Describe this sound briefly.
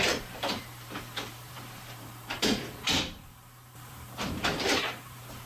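Interior door being opened and shut: scattered latch clicks and knocks.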